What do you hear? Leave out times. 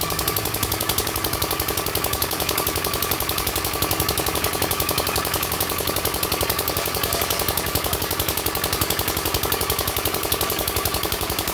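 Kirloskar 2.5 kVA generator's single-cylinder diesel engine running after a full repair, with a rapid, even beat of firing strokes.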